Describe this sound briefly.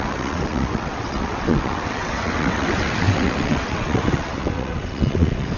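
City street traffic: road vehicles passing one after another in a steady stream.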